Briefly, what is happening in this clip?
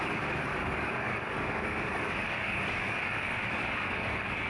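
Helicopter on an offshore rig's helideck: a steady rush of rotor and turbine noise with a thin high whine above it, as the helicopter lifts off and flies away.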